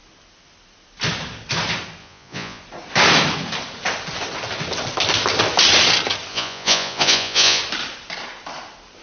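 An irregular string of sharp thumps and knocks, starting about half a second in, crowding together and loudest in the middle, then thinning out and stopping shortly before the end.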